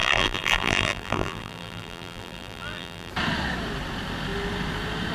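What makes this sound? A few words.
car engine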